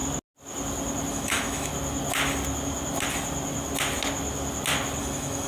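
Knife slicing a tomato and striking the tray beneath it: about six sharp clicks at uneven intervals, the first two the loudest.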